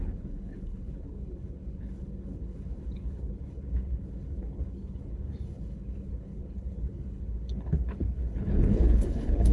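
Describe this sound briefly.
Car driving in city traffic: a low engine rumble while nearly stationary.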